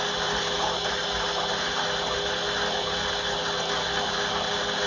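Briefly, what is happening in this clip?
HPE ProLiant DL380 Gen9 server's cooling fans running steadily and faintly after boot, an even whir with a few steady tones.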